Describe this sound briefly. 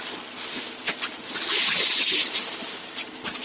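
Bubble wrap and a plastic bag crinkling and rustling as a full-size football helmet is unwrapped by hand. The sound comes in several bursts of crackle, with sharp clicks between them.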